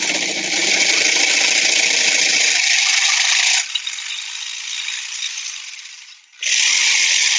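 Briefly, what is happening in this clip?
Electric saber saw cutting in several short stop-start bursts.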